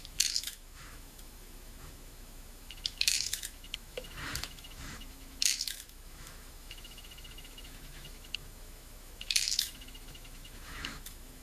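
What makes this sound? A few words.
BBs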